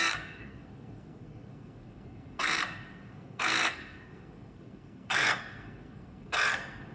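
Battery-powered hydraulic press tool with a 1/2-inch MegaPress jaw, run in five short whirs as the trigger is feathered: the press on a steel pipe fitting is being made in stages, the jaw partly closed while the pipe is held level.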